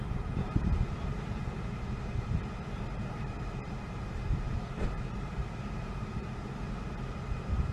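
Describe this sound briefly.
A vehicle engine running steadily with a low hum.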